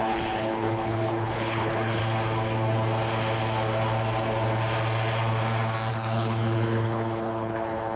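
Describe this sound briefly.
A light helicopter hovering, its rotor and turbine running.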